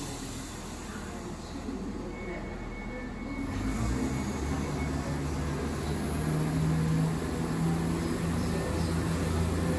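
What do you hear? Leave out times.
CrossCountry Class 170 Turbostar diesel multiple unit running into the platform: its underfloor diesel engines give a steady low drone that grows louder as the carriages pass.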